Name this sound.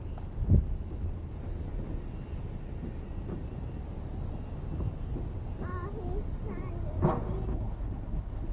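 outdoor ambience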